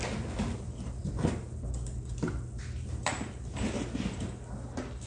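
Zipper on a hardshell Calpak mini carry-on suitcase being pulled open around its edge in a series of short, uneven pulls.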